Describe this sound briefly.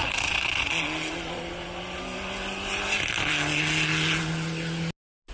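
Rally car engine revving hard through the gears on a gravel stage, the pitch climbing and dropping back again and again, with a few sharp cracks along the way.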